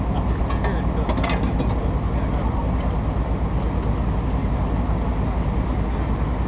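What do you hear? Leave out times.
Tow truck's engine running steadily with a low, even rumble.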